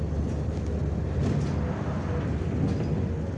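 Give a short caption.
Inside a MAZ-105 articulated city bus pulling away and driving along a street.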